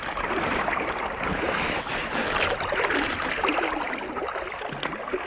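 Fast, knee-deep river riffle rushing and gurgling, with splashes from a hooked rainbow trout at the surface and a single sharp tick near the end.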